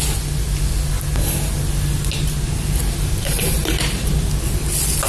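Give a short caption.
Handling noise: a few sharp light clicks and knocks.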